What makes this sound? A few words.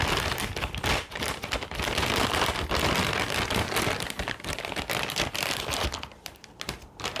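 plastic bag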